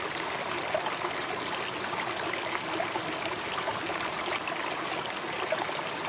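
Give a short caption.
Steady running water, an even rushing and trickling with no tune or beat and small irregular peaks in level.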